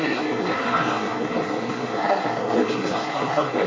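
Several people talking at once, voices close to the microphone, over a general crowd murmur.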